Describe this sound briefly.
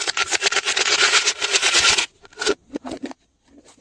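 Small plastic toy containers being opened, and their glitter, sequins and little decorations shaken out onto slime in plastic trays: bursts of crackling rattle and clicks with quiet gaps between.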